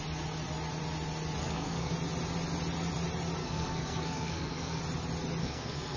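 Crawler bulldozer's diesel engine running steadily under load as the machine pushes across the ground.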